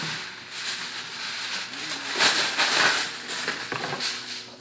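Aluminum foil crinkling and rustling as a sheet is pulled off the roll and spread out on a countertop, with a short sharp crackle near the end.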